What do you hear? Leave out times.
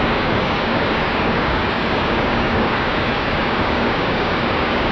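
Engine and propeller of a radio-controlled Top Flite P-51 Mustang model, heard from a camera riding on the plane.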